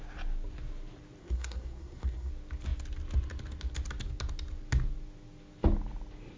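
Typing on an Apple MacBook laptop keyboard: a quick run of key taps, then two louder single taps about four and a half and five and a half seconds in.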